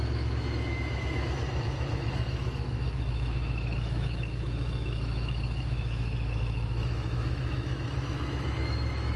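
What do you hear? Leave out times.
The 5.0 Coyote V8 of a 2019 Mustang is idling steadily on its newly fitted Vortech V3 centrifugal supercharger, in one of its first runs on the new tune.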